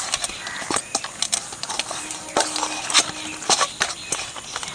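Maida dough being kneaded again by hand after resting: irregular soft knocks and slaps of the dough against its bowl or board, with one sharper knock about two and a half seconds in.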